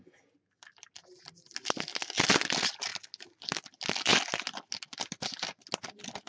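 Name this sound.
card pack wrapper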